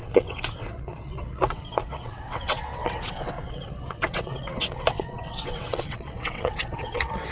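Close-up mouth sounds of a man eating boiled chicken and rice by hand: irregular wet chewing clicks and lip smacks, over a steady high-pitched insect drone.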